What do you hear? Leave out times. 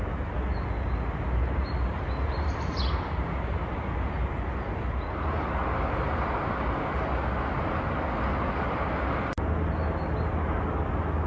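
Outdoor ambience: a steady low rumble, with a few faint, short, high bird chirps now and then.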